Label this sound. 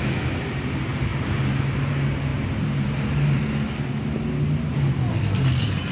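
metal tools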